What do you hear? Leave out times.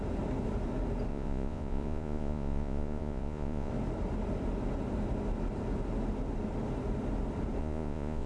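Steady, even rumble of heavy vehicles on a snow-covered highway: engine and road noise from a line of snowplow trucks plowing the lanes.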